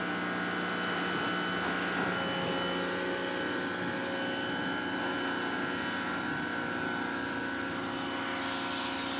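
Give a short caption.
Bosch electric pressure washer running steadily, its pump motor giving a constant whine of several held tones over a hiss of spraying water.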